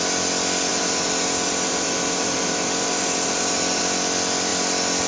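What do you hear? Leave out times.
Compressed-air automotive paint spray gun hissing steadily over a constant machine hum.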